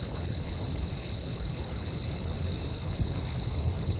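Sphagnum ground crickets singing faintly: one thin, steady, high-pitched trill held without a break, over a low rumble.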